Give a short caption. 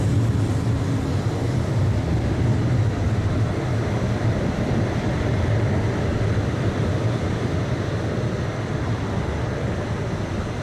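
JR East E956 ALFA-X Shinkansen test train rolling past along the platform: a steady low rumble of wheels and running gear.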